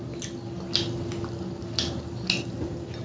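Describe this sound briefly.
Close-up eating sounds: chewing and wet mouth smacks as a piece of chicken in curry is bitten and eaten by hand, with frequent sharp mouth clicks scattered irregularly throughout. A faint steady hum runs underneath.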